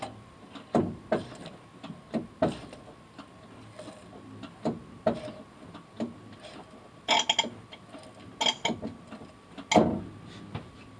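Irregular clicks and short gurgling spurts as old clutch fluid and air are pumped out of the slave cylinder's open bleeder valve, through the hose and into a bleeder catch bottle.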